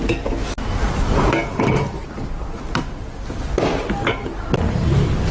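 Hard urethane rubber blocks being handled, knocked together and set down on a table and a steel stand plate, making a few separate knocks and clinks.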